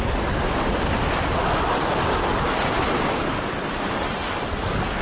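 Sea swell surging and washing against a rock ledge, foaming whitewater swirling, with wind buffeting the microphone. The wash swells a little in the middle and eases off again.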